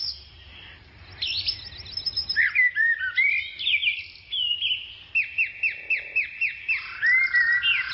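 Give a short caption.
Several birds chirping and calling: short rising and falling notes, quick trills and runs of rapid repeated notes.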